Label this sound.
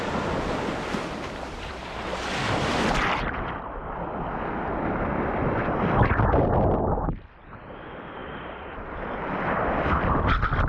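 sea waves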